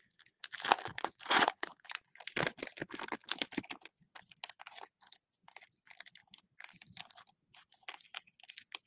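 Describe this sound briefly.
Foil trading-card pack wrapper being torn open and crinkled by hand.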